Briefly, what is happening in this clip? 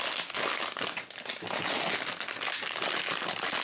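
Crinkling and crackling of a blind-box figure's foil wrapper being handled and torn open by hand.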